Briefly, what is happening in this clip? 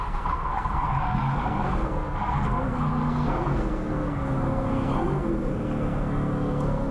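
Lexus IS200's swapped Toyota 1UZ V8 revving up and falling back over and over while drifting, with tyres squealing.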